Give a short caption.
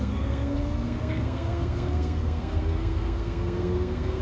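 Volvo Ailsa double-decker bus heard from inside the lower saloon: its front-mounted turbocharged six-cylinder engine rumbles while a whine climbs in steps as the bus pulls away and accelerates.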